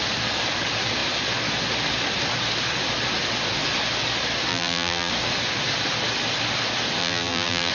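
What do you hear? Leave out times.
Fountain water jets shooting up and splashing back down into a shallow pool: a steady, even rush of falling water.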